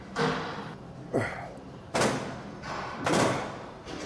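A man's forceful exhalations, one with a short grunt, about once a second in time with dumbbell repetitions: effortful breathing through a set of a shoulder exercise.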